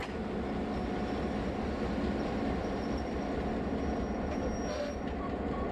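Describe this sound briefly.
Heritage EMD diesel-electric locomotives running, their two-stroke diesel engines giving a loud, steady pitched drone.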